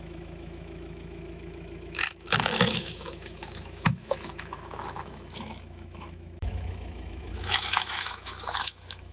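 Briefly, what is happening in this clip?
A car tyre rolling over and crushing crunchy snacks, breadsticks and wafer bars, in two stretches of loud cracking and crunching, over the low hum of the car's engine idling.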